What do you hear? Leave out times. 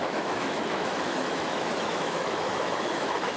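Freight cars rolling past close by, their steel wheels running on the rails in a loud, steady noise that holds for the whole stretch.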